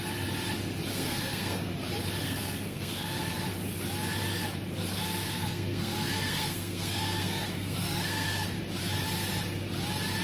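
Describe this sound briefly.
UV flatbed printer's print-head carriage shuttling back and forth across the bed while printing.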